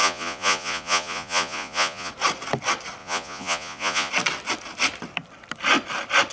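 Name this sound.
axe and saw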